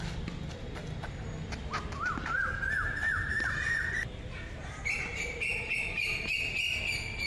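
A bird calling: a run of short repeated notes that climb step by step in pitch, then a faster run of higher, evenly repeated notes. A few sharp knocks come before the calls.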